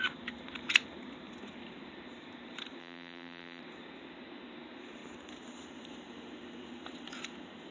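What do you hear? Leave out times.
Slot car running on a 1967 Revell Hi-Bank Raceway track: its small electric motor hums steadily, with scattered sharp clicks.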